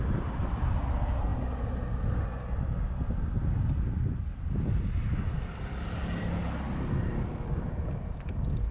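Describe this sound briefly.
Outdoor road and wind noise.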